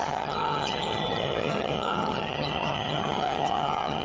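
Arena crowd noise during a basketball game, with a ball bouncing on the court and a few short squeaks.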